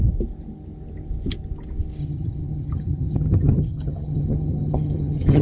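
Wind buffeting the microphone on an open boat: an uneven low rumble that swells about three and a half seconds in, over a steady low hum.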